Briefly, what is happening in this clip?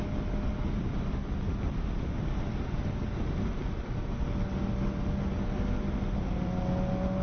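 Motorcycle engine running at highway speed with heavy wind noise on the microphone.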